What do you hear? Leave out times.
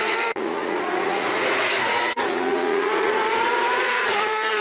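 Racing motorcycles at speed, engines rising in pitch in steps as they change up through the gears and falling as they pass and brake. It comes as a series of short clips with abrupt cuts between them.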